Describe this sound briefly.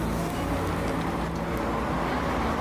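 Steady city traffic noise, a constant rumble of vehicles with a low hum running through it.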